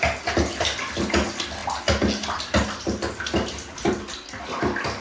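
Bathwater splashing and sloshing in small irregular splashes as a hand moves a wind-up turtle toy through it.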